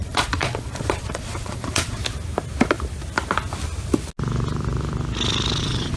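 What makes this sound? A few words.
cat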